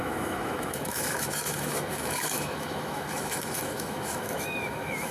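Steady background hiss with a few light scrapes and clicks, the loudest about two seconds in, and a short high chirp near the end.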